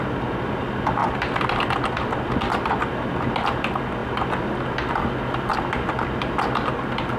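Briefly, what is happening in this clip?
Typing on a computer keyboard: bursts of quick keystrokes.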